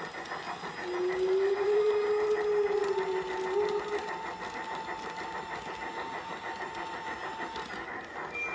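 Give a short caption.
Piko G-scale model steam locomotive (class 80) running, with a steady rhythm of chuffs and clicks from its sound unit and wheels on the track.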